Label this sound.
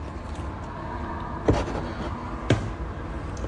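click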